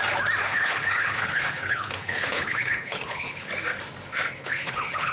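Small birds chirping in quick, repeated short notes, with a few light clicks.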